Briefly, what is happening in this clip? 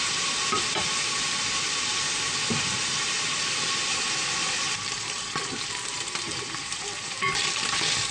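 Turkey pieces sizzling in hot oil in a stainless steel pan, with a spatula scraping and knocking against the pan as they are stirred.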